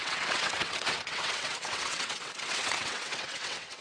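Plastic courier mailer bag crinkling and crackling as it is torn open and crumpled by hand, a dense continuous rustle that cuts off suddenly at the end.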